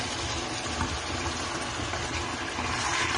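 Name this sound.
cooking pot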